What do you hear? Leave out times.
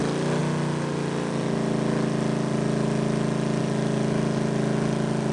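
Chrysler 361 big-block V8 running on an engine stand through open headers, revved by hand at the carburetor.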